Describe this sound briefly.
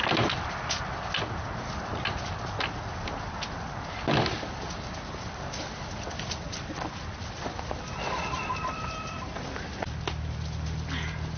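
Chickens calling in a backyard run.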